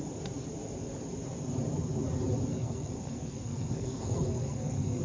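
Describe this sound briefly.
Insects trilling steadily at a high pitch.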